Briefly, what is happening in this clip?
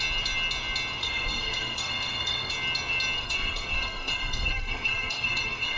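An approaching Norfolk Southern freight train.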